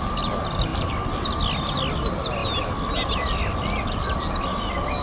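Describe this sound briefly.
Many small birds chirping and singing in quick, sweeping notes over a faint steady whine and low rumble from the distant Boeing B-52's Pratt & Whitney TF33 jet engines.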